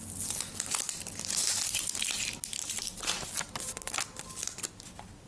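Paper crinkling and rustling in quick crackles as a hand-drawn paper sticker is handled and peeled from its backing. It thins out near the end.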